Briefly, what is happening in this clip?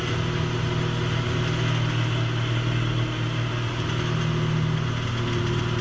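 Votec V252's piston engine and propeller running steadily, heard inside the cockpit.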